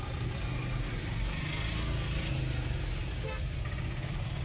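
Engine and road noise of a moving vehicle heard from inside its cabin: a steady low rumble with a hiss over it.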